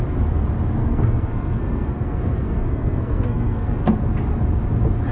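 Onboard sound of a Tokyo Metro 03 series chopper-control car: a steady low rumble with a few light knocks.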